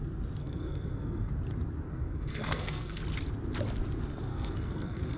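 Hooked rainbow trout splashing at the surface as it is reeled in, a few brief splashes a little past halfway, over a steady rush of river current and wind on the microphone.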